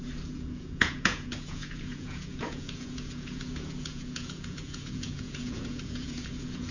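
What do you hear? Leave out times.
Flour being sifted through a wooden-rimmed sieve over a large aluminium basin: soft shaking with irregular sharp knocks and clinks as the sieve frame strikes the metal basin, a few of them louder. A steady low hum runs underneath.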